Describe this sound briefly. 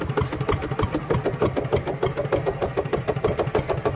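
Engine sound of an RC model tractor.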